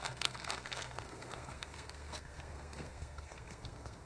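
Soft crinkling and rustling of a flour tortilla being tucked and rolled into a burrito by hand on a plastic cutting board, in scattered small strokes, most of them in the first second and a half.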